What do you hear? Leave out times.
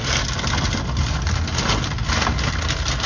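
Plastic bag of frozen vegetables crinkling as it is shaken out, with the frozen pieces pattering into a pot of hot liquid.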